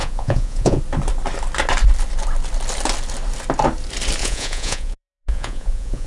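Plastic shrink wrap being torn and peeled off a cardboard trading-card box, crinkling and crackling in irregular bursts for about six seconds, then a short last crinkle.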